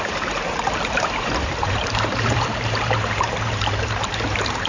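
Shallow river water running and trickling, with scattered small ticks. A low steady hum comes in about one and a half seconds in and fades near the end.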